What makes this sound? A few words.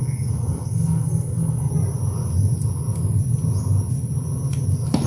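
room hum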